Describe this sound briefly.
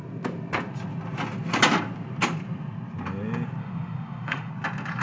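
Plastic clicks and rattles as hands handle the twist ice-maker and ice trays in a refrigerator's freezer compartment.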